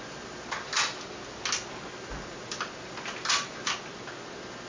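Sharp mechanical clicks from a Panasonic RX-F5 cassette deck as its transport keys and mechanism are worked by hand, about five clicks spread over a few seconds, the loudest about a second in and about three and a half seconds in.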